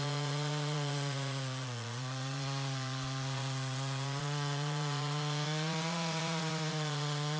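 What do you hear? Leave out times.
Chainsaw at full throttle cutting through a felled log, its pitch sagging and recovering as the chain loads up in the wood.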